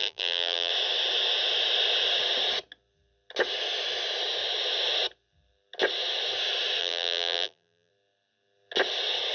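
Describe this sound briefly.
Eurosonic Ultimate handheld CB radio hissing static through its speaker.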